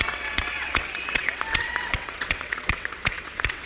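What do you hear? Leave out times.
Crowd applause, with sharp, close claps standing out from the general clapping.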